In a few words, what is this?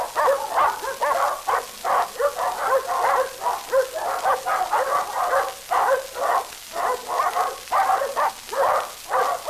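dog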